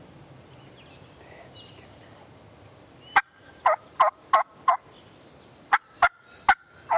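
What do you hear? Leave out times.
Turkey yelping.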